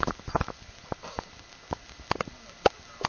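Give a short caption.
Quick, irregular clicks and knocks, some with low thumps, from two small dogs wrestling on a wooden floor and rug: claws and paws scrabbling and bodies bumping.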